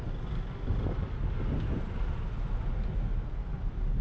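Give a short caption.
City street traffic: motor vehicles running and passing, over a steady low rumble.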